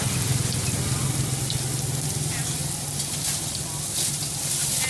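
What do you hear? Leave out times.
Battered strips deep-frying in a large pan of hot oil, a steady hiss of bubbling oil.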